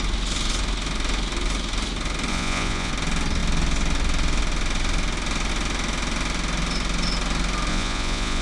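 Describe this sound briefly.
Optare Solo M950 single-deck bus's diesel engine running, heard from inside the passenger saloon as a steady low drone.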